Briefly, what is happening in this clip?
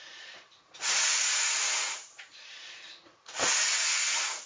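A large vinyl beach ball being blown up by mouth.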